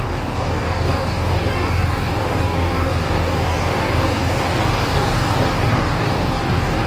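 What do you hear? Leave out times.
Tour bus engine idling, a steady low rumble that holds even throughout.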